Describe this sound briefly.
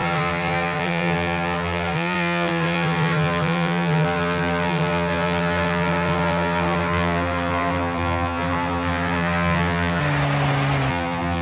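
Two-stroke petrol power saw running at high revs as it cuts into a front door.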